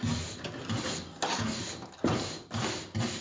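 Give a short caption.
A hand tool scraping and rubbing against old wooden ceiling boards and plaster in quick, irregular strokes.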